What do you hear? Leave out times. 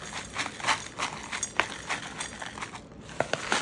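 Kraft paper bag crinkling as granola is shaken out of it, the clusters pattering and clicking into a ceramic bowl.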